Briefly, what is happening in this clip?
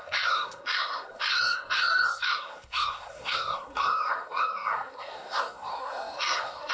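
Spanish Water Dog puppy barking and yipping in play.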